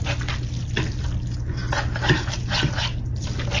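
Sauced ramen noodles being cut with a knife and lifted with a fork on a wooden cutting board: faint scattered wet clicks and squelches over a low steady hum.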